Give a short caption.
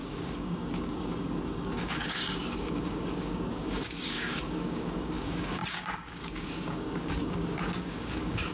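A long thin kitchen knife drawn in long strokes along a branzino's backbone, making a scattered series of short scraping clicks as the blade runs over the bones and touches the plastic cutting board. A steady low hum sits underneath.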